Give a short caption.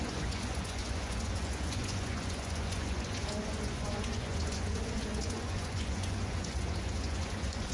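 Steady heavy rain falling on a wet concrete path and grass, an even hiss of many drops with a low steady rumble underneath.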